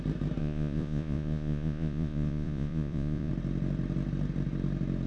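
2014 Honda CBR1000RR's inline four-cylinder engine idling steadily through a Black Widow shorty exhaust with the baffle removed.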